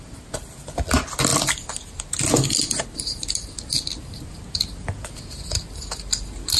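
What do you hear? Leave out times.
Close-up handling noises.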